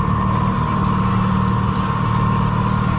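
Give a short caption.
Boat motor running steadily at low trolling speed, an even hum with a constant higher whine.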